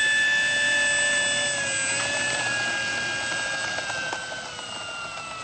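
Electric motor and propeller of an Airfield 57-inch T-28 Trojan radio-controlled model plane at high throttle: a loud, steady whine that slides slowly lower in pitch as the plane rolls away down the runway on its takeoff run.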